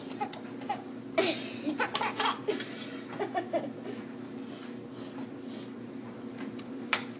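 Baby giggling in short bursts, several in the first half, then a quieter stretch broken by a single sharp click near the end.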